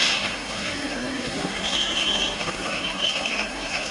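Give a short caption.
Crawler bulldozer's steel tracks squealing as it works, a string of repeated high squeals over a low diesel engine hum.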